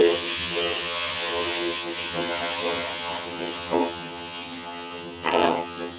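Milk poured into a hot aluminium pot of ghee-roasted semolina, sizzling with a loud hiss that slowly dies down over a few seconds. Near the end a wooden spoon knocks a few times against the pot.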